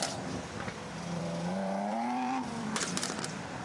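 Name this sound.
car exhaust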